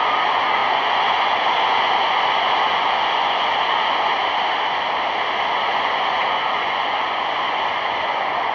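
Steady, even hiss of an old film soundtrack, with no commentary.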